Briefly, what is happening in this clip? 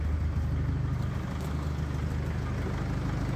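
Mercedes-Benz OM611 2.2 CDI four-cylinder common-rail diesel idling.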